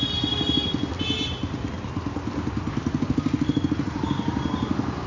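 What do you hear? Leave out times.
An engine idling with a steady, fast putter, like a motorcycle ticking over, with a few short high chirps over it.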